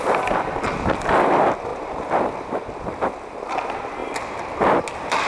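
Inline hockey skate wheels rolling and scraping on a plastic sport-court floor, in uneven surges, with a few sharp clacks.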